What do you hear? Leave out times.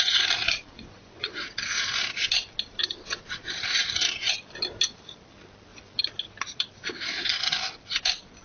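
Vegetable peeler scraping thin strips of skin off a raw white asparagus spear: faint, repeated scraping strokes with short pauses between them.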